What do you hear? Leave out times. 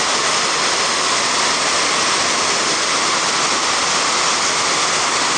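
Waterfall cascading down a rock face.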